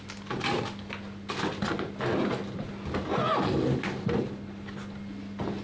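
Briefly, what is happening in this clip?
Cosmetics and toiletries being cleared off a bathroom sink counter and packed into a toiletry bag: small bottles, tubes and compacts clicking and knocking as they are picked up and set down, with bursts of rustling.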